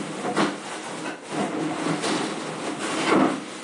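Refrigerator freezer drawers being pulled out and pushed back while someone rummages for a bag of frozen grated carrot. Sharp knocks come at the start and just after, with rustling and scraping between, and the loudest knock about three seconds in.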